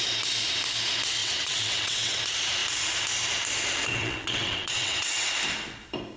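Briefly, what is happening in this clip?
Hammer blows driving the old pinion gear out of a GM 8.5-inch 10-bolt rear axle housing.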